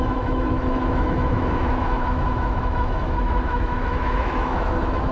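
Ariel Rider Grizzly e-bike cruising on pavement under its rear hub motor: a steady low rumble of wind on the microphone and tyre noise, with a thin whine held on one pitch throughout.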